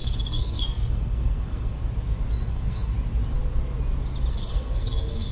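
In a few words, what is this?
songbirds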